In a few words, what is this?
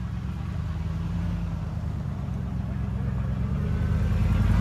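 car engine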